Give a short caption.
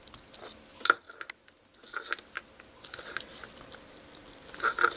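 Paper card embellishments being handled and pressed into place by fingers close to the microphone: irregular crinkling and rustling with a few sharp crackles.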